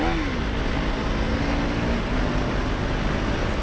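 KTM Duke 390's single-cylinder engine running under way, with heavy wind rushing over the microphone. The engine note rises and falls briefly just after the start, then shifts pitch again around the middle.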